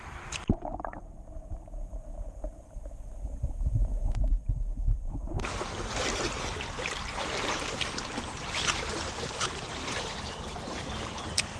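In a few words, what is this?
river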